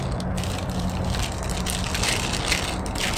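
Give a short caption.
Crumpled packing paper crinkling and rustling as it is handled and unfolded by hand, in a continuous irregular run of crackles.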